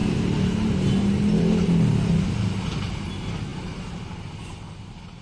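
Low, steady rumble of vehicles, with a faint hum in it, fading out over the last three seconds.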